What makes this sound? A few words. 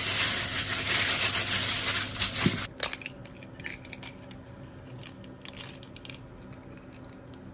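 plastic bag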